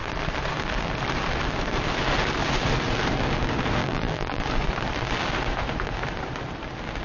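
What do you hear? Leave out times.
Rain pattering on a clear plastic umbrella overhead.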